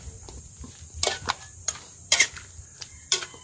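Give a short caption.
Metal spatula scraping and knocking against a steel wok as chunks of goat meat in tomato sauce are stirred, in sharp irregular clicks.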